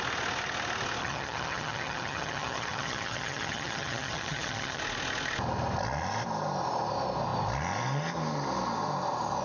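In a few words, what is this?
diesel engine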